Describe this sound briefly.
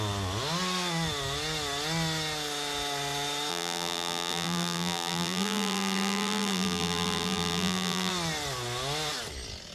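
Two-stroke petrol chainsaw cutting through the central trunk of an olive tree.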